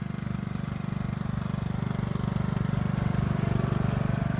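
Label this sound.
lawn mower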